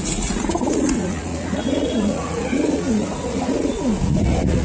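Domestic pigeons cooing, a run of low, wavering coos one after another.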